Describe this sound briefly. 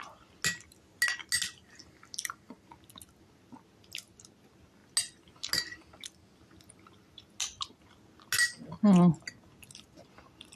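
Close-miked chewing of food.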